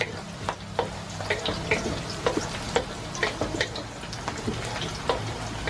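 Sliced onions sizzling in hot oil in a metal wok, stirred with a wooden spatula that scrapes and taps against the pan about two or three times a second.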